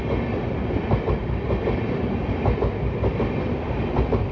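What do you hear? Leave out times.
LHB passenger coaches passing close by at speed.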